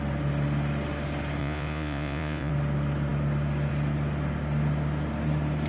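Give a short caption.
Camper van driving on the road.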